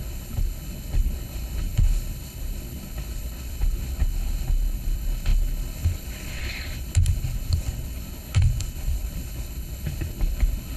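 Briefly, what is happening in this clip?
Typing on a computer keyboard: a string of light, irregular key clicks, with a few louder clicks.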